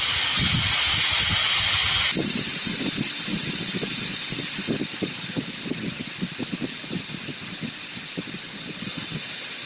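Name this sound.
air compressor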